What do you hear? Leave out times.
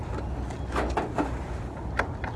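Irregular clicks, clanks and rattles from a loaded bicycle cargo cart of milk crates and scrap as the load is handled and strapped down, over a low steady rumble.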